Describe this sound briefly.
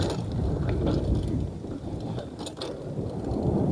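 Mountain bike ridden down a rough trail: a ratchet-like rattling of freehub and chain over a steady rumble of tyres on dirt, with sharp clatters from bumps at irregular moments.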